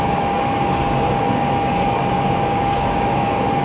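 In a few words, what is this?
label finishing machine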